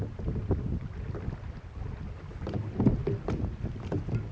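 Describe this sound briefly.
Kayak paddle strokes splashing and water washing along the hull, with wind rumbling on the microphone.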